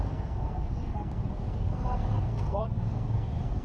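Steady low rumble of street traffic and motor engines close by, with short snatches of voices.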